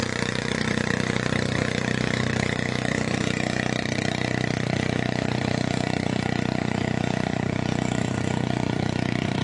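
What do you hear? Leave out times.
Boat engine running.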